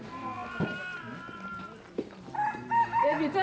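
A rooster crowing once: one long call of about two seconds, rising slightly in pitch.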